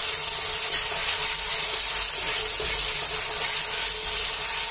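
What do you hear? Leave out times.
Sliced onions and green chillies sizzling in hot oil in a kadhai, being sautéed and stirred with a metal spatula that scrapes and clicks against the pan a few times.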